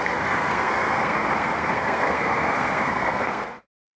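Steady, muffled rushing noise of rain falling on and around a body-worn camera, cutting off suddenly near the end.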